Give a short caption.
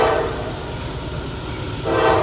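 Lead locomotive of a Norfolk Southern freight train, an AC44C6M diesel, sounding its horn in a series of blasts for a grade crossing as it approaches, each louder than the last.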